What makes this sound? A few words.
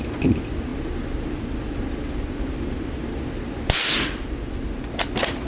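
rifle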